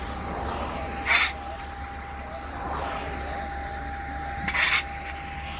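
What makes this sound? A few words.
shovel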